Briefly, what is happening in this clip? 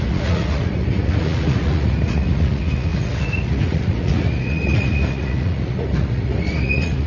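Open-top freight wagons of a long goods train rolling past close by: a steady rumble and rattle of wheels on rail, with a few brief clanks.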